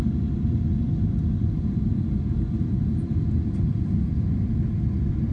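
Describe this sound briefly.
Cabin noise inside a Boeing 777-300ER airliner on approach: a steady low rumble of airflow and its GE90 engines, with a faint steady tone above it.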